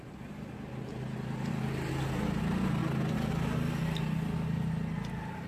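A motor vehicle driving past: its engine hum grows louder, peaks about halfway through, and fades away.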